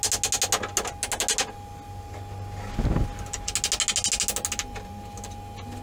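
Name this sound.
floorboards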